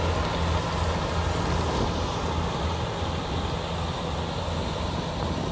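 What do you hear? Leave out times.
Kubota DC-60 rice combine harvester running as it cuts and threshes: a steady engine and machinery drone with a deep, even hum underneath.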